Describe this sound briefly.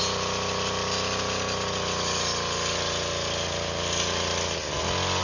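Wild Badger 26cc two-stroke multi-tool with a brush-cutter blade running at full throttle while cutting grass.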